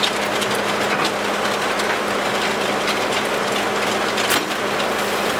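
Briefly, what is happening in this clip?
Compact track loader's engine running steadily while the hydraulically driven Danuser Mega Mixer auger churns a batch of concrete in the bucket, gravel grinding and scraping against the steel.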